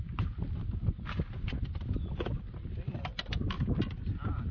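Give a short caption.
Wind buffeting the microphone on an open boat, a low rumble that rises and falls with the gusts.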